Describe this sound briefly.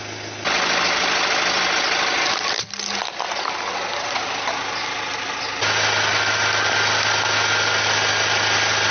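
Plastic toy vehicles cracking and crunching under a slowly rolling car tyre in several short bursts, over the steady low hum of the car's idling engine. The sound changes abruptly a few times between separate takes.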